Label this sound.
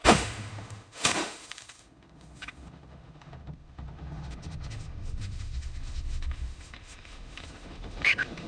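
impacts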